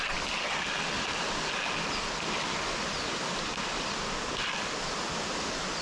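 Steady rush of river water, with a few short rustles and a single faint click.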